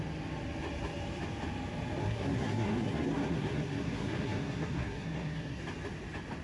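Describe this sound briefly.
Sydney Trains double-deck electric passenger trains. One pulls away with a steady electric hum that turns into a rising motor whine as it picks up speed.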